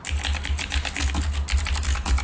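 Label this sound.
keyboard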